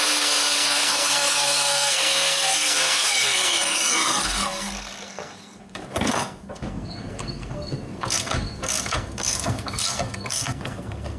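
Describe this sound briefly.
Angle grinder with a wire cup brush scrubbing rust and old weld off a steel bumper bracket, cleaning it up for repainting.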